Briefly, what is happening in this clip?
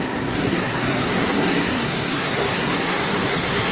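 Heavy tropical downpour in a cyclone.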